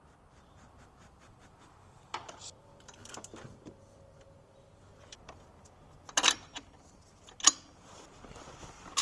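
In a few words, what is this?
electric ratchet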